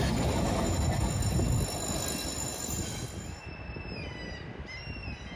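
Snälltåget night train coaches rolling past and pulling away: a loud rumble that drops off after about two seconds, followed by thin, high wheel squeals that slide in pitch as the train moves off.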